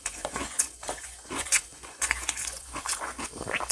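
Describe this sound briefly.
A person biting and chewing crunchy fried food, giving irregular crisp crunches.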